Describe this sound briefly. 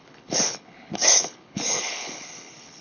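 A person's breathy mouth noises.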